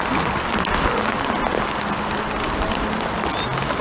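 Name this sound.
outdoor ambience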